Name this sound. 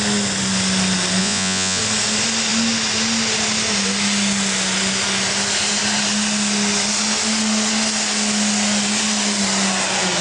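tractor engine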